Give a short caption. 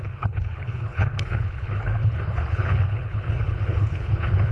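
Water rushing and splashing past a longboard's nose-mounted camera as the board rides a wave, with heavy low wind buffeting on the microphone.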